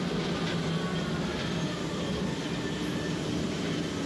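Family roller coaster train running along its steel track, a steady rumble from the wheels with faint wheel squeal.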